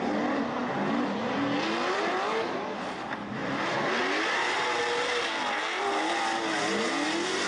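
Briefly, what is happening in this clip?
Drift cars' high-powered engines revving hard, their pitch swinging up and down again and again as the cars slide sideways, with the screech of spinning tyres underneath. At times two cars run in tandem.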